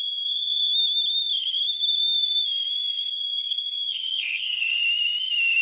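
Watkins-Johnson WJ-8711A HF receiver putting out a loud, high-pitched howl through its speaker, wavering slightly and dropping a little in pitch about four seconds in. The howl comes regardless of the input and is a fault in the receiver's audio, which the owner suspects may lie in the sideband audio IF.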